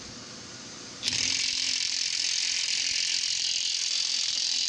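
DeWalt half-inch cordless impact wrench tightening a tine nut: it spins quietly for about a second, then its impact mechanism starts hammering, loud and steady, as the nut comes tight.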